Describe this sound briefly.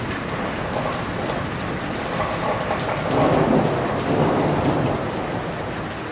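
Steady heavy rain falling on a roof.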